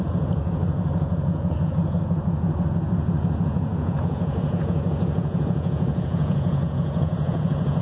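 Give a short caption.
Pickup truck engine idling steadily with an even exhaust pulse.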